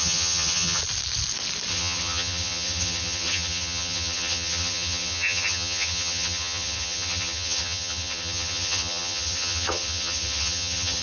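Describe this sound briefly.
Strips of fatty pork sizzling on a ridged grill pan over a rocket stove fire.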